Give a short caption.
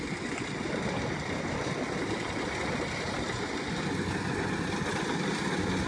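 Kubota rice combine harvester running as it cuts and threshes rice, its diesel engine and threshing gear making a steady, loud mechanical din.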